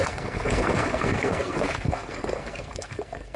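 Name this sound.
splashing water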